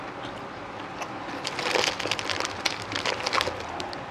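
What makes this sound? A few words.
chewing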